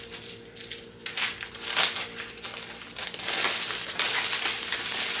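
A sheet of paper crinkling and rustling as it is lifted and peeled back from a layer of bacon slices, in short bursts and then a longer spell near the end, over a faint steady hum.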